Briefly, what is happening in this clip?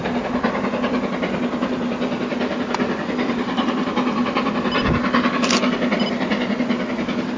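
GWR Castle class four-cylinder 4-6-0 steam locomotive 7029 Clun Castle working hard up a steep gradient. Its exhaust grows steadily louder as it approaches.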